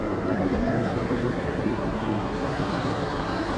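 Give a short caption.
Steady rush of ocean surf washing in and out over shallow water at the beach's edge.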